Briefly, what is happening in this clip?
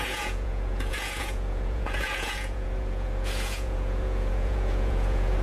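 Steel shovels scraping and spreading hot asphalt around a manhole frame, over a steady engine hum.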